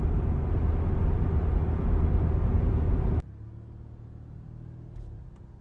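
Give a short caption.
Steady road and engine noise inside a car's cabin at highway speed, a low, even rumble.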